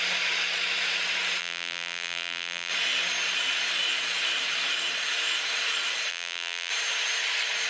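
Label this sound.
angle grinder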